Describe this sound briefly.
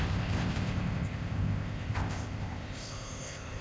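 Intermodal freight train rolling past: a steady low rumble of steel wheels on the rails.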